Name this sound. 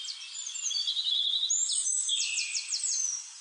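bird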